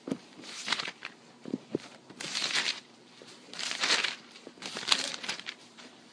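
Thin Bible pages being leafed through: a series of short paper rustles, with a couple of soft taps in the first two seconds.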